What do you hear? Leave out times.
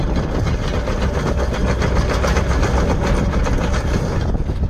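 Kato HD514MR-7 hydraulic excavator's diesel engine running steadily while the boom and arm are moved.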